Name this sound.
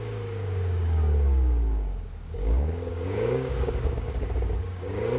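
car exhaust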